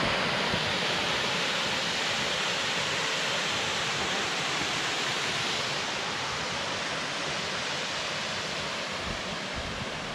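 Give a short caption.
Waterfall rushing in a steady wash of water noise.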